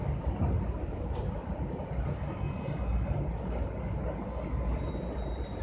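A steady low rumble of background noise, with a faint thin high tone coming in about five seconds in.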